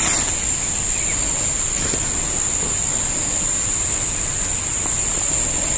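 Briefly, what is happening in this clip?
Insects, crickets by their sound, singing in the undergrowth: one steady, unbroken high-pitched drone, faint.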